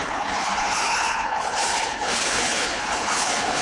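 Shredded plastic snack-wrapper pieces crinkling and rustling as they are handled, louder in the second half.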